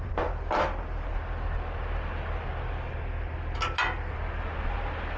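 Two pairs of sharp metal clanks, about half a second in and again just past three and a half seconds in: steel locking pins being set in the car-carrier trailer's truck-package deck. Under them runs the steady low hum of an idling truck engine.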